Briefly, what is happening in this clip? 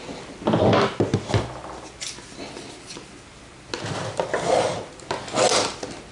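Packaging of a Topps Gypsy Queen blaster box crinkling and tearing as the box is handled and opened: irregular rustles.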